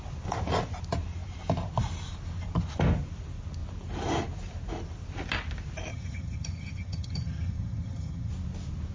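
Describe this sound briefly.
Scattered light clinks and knocks of copper-foiled glass panels and metal tools being handled on a workbench.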